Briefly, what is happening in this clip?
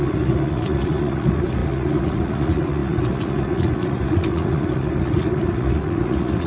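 Steady hum inside a parked Boeing 767's cabin, a low drone with a steady tone above it, typical of the aircraft's air-conditioning running at the gate.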